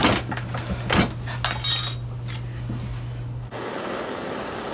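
Metal clinks and knocks at a jewellery rolling mill, with one bright ringing clink about two seconds in. Just before four seconds in, this gives way to the steady hiss of a gas torch flame.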